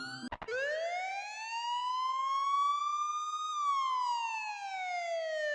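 Police car siren wailing. About half a second in, the previous siren and its steady low backing cut off abruptly. A new slow wail follows, rising in pitch for about three seconds, then falling for about three seconds.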